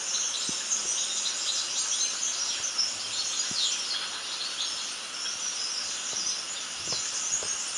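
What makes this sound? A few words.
bird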